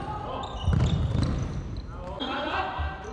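Futsal players calling out to each other during play on a wooden indoor court, with a sharp ball strike about a second in and the ball bouncing on the floor.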